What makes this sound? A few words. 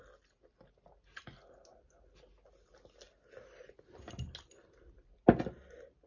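chewing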